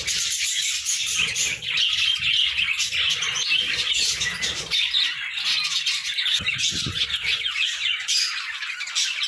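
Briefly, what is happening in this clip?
A large flock of budgerigars chattering and chirping nonstop, many birds at once, with occasional low thumps underneath.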